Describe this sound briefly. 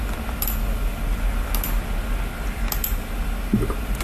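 Sparse computer mouse clicks and keyboard keystrokes, spread irregularly, over a steady low hum.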